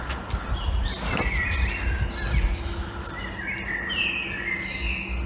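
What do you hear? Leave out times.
Several songbirds singing and chirping, with many short overlapping phrases, over a steady outdoor background hush.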